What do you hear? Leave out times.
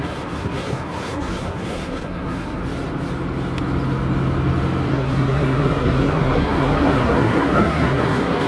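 Excess wood impregnating stain being wiped off an old wooden window frame.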